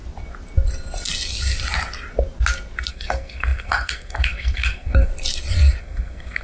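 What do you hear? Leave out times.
Close-miked baking sounds in a glass mixing bowl.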